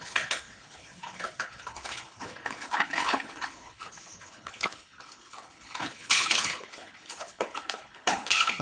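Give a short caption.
Rottweiler chewing raw mutton bones.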